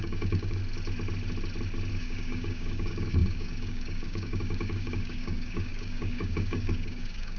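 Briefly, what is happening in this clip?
A boat engine idling at low speed, with a steady, even low pulse.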